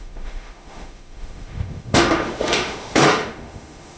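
Two clunks as the Suzuki TS250 engine is set down on the metal work stand: one about two seconds in, then a louder, sharper one a second later.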